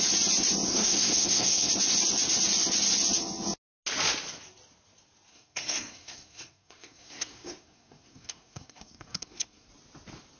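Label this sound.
spray gun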